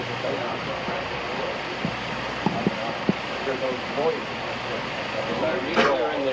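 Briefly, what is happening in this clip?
Steady hum and hiss of a submarine control room.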